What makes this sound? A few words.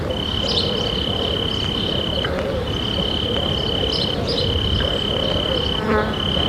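insect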